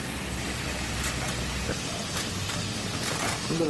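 Hot oil sizzling in a frying skillet, with light clicks of a metal slotted spoon against the pan as fried fish and potato pieces are lifted out. A low hum underneath drops away about halfway.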